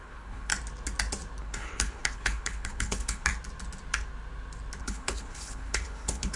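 Typing on a computer keyboard: quick, irregular key clicks as a line of text is typed.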